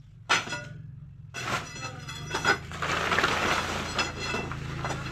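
Iron bar striking and working broken concrete rubble: a few separate sharp knocks, then from about three seconds in a steady rushing noise, over a low hum.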